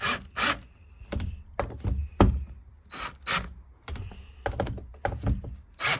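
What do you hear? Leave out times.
DeWalt cordless drill-driver driving screws into a metal barrel bolt on a wooden door, running in short bursts amid a string of sharp clicks and knocks.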